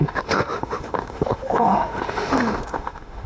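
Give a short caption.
A man's short 'ah' exclamations, a rider catching his breath just after a mountain-bike crash.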